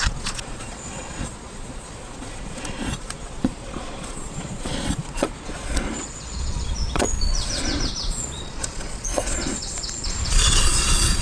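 Heavy cleaver blade knocking on a thick wooden chopping board while red chilies are chopped: a handful of separate sharp strikes, the strongest about five and seven seconds in. A low rumble comes up near the end.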